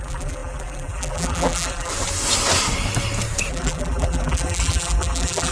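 Small clicks and rustling from hands and a small screwdriver working a wire's pin into a plastic wiring-harness connector, over a faint steady hum.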